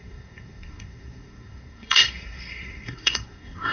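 Midgaards Messer Beowulf folding knife: one sharp metallic click with a brief ring about two seconds in, then a few softer clicks, as the sticking blade action is worked free.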